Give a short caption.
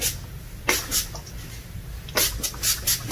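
Pump-mist bottle of Ion hair-protection spray misting onto damp hair in a long run of short sprays, fired in quick clusters of two to four with brief pauses between.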